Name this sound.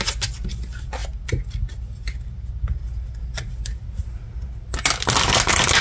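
playing cards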